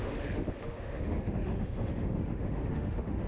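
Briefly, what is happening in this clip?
Wind rushing over the microphone of a camera worn by a mountain biker riding a dirt road, with the bike's tyres rumbling on the dirt underneath.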